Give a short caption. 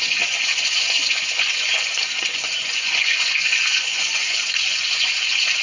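Pieces of fish frying in hot oil in a kadai: a steady sizzle with scattered crackles and pops.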